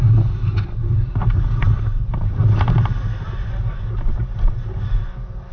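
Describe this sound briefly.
Low rumble of wind and handling noise on a body-worn camera, with scattered clicks and knocks from the wearer's gear as he shifts position.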